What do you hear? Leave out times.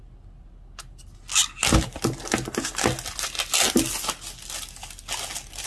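Clear cellophane shrink-wrap being torn and peeled off a cardboard box.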